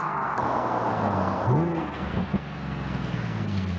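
Nissan 370Z's 3.7-litre V6 heard through an Auto Dynasty cat-back exhaust as the car drives away after passing. About halfway through there is a short rev that rises and falls. Near the end the note drops in pitch as the car slows.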